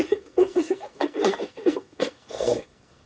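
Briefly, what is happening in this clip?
A boy gagging and groaning in disgust at the taste of an olive: after a short quiet, a rapid string of short strained vocal noises and breathy snorts.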